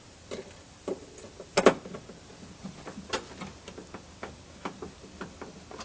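Screwdriver driving a screw into the sheet-metal inner fender panel to fasten a car alarm horn bracket: a string of irregular clicks and ticks, roughly one or two a second, the loudest a double click about one and a half seconds in.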